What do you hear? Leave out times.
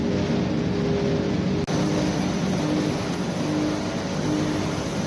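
CRL800 copper wire granulator line running, its vibrating separator table sorting copper granules: a loud, steady mechanical drone with a regularly pulsing hum.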